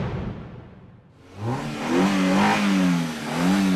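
A sudden loud hit that dies away over about a second, then a sports car's engine revving, its pitch rising and falling twice.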